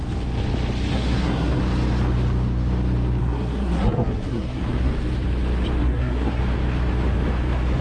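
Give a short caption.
Motorboat engine running steadily under way, with wind buffeting the microphone.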